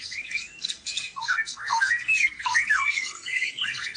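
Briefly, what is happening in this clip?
Several songbirds singing and chirping at once, a dense overlapping run of quick whistled chirps and slurred notes.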